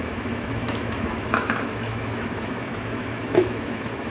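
A few light knocks and clicks as jaggery is tipped from a plastic bowl into a steel mixer-grinder jar, then a sharper click about three and a half seconds in as the jar's lid is fitted, over a steady low hum.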